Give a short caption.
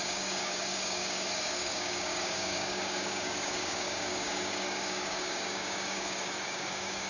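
Portable band sawmill's engine running at a steady idle.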